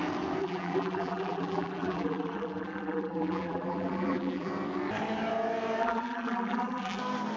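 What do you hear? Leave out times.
Historic Group A and Group C touring cars racing through a bend, several engines at once, among them a V8 Falcon and a small four-cylinder Mini. Their pitch climbs as each accelerates, drops at gear changes, and rises and falls as the cars pass one after another.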